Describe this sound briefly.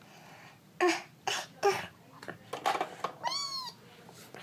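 A child's voice making short squeaky, cat-like noises in play.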